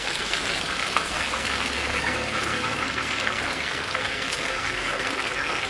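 Deep-frying oil in a wok sizzling steadily, a continuous even hiss, just after a batch of marinated chicken pieces has been fried half-done.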